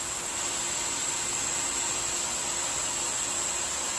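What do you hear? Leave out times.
Shop vac run on its blow setting as a grooming blower, a super loud steady rush of air with a high whine, blown through an English Angora rabbit's long wool to separate the matted strands.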